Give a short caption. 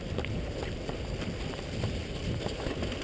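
Mountain bike rolling down a rough dirt and grass trail: steady tyre rumble and wind on the microphone, with a few sharp knocks and rattles from the bike over bumps.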